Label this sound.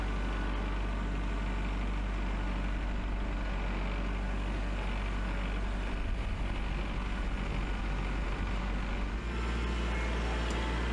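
tractor engine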